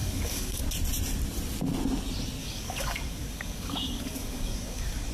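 Mostly quiet, with faint soft splashes and clicks of bare feet wading in shallow pond water, and a brief faint sound about one and a half seconds in.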